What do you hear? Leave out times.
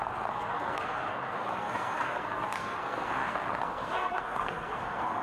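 Hockey skate blades scraping and carving the ice in a steady hiss, with a few sharp clicks of sticks and puck.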